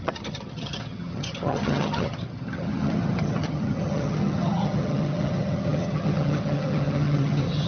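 Excavator engine and hydraulics running while its car dismantling shear tears the rear axle out of a car body, with metal cracking and knocking in the first couple of seconds. From about three seconds in, a steady strained hydraulic tone holds as the shear pulls under load, and it cuts off shortly before the end.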